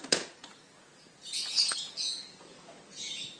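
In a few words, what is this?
bird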